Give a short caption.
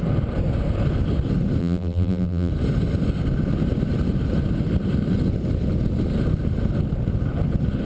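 Car driving steadily on a paved road, heard through a camera mounted on the car: an even, low rumble of engine, tyres and wind.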